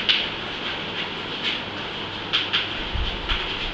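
Chalk writing on a blackboard: a few sharp taps and scratches of the chalk as a word is written, over a steady background hiss.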